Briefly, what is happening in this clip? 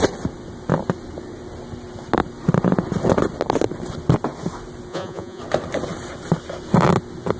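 Irregular clicks, knocks and scrapes of plastic objects being handled, among them a clear plastic storage drawer and a small plastic bottle, over a faint steady hum.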